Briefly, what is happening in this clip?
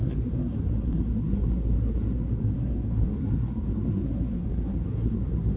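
Steady low rumble of a jet airliner's engines and airflow heard inside the passenger cabin.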